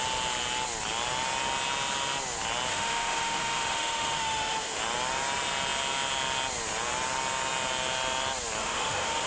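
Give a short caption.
Stihl chainsaw running at full throttle while rip-cutting a log lengthwise along the grain.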